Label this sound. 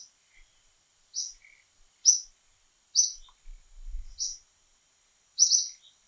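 bird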